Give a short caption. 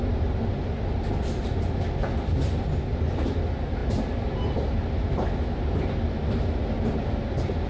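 Cabin sound of a moving MAN A95 double-decker bus: a steady low drone from the diesel engine and driveline, with road rumble.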